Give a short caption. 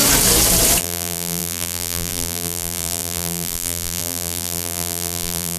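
Cubed chicken breast sizzling steadily in oil in a non-stick wok.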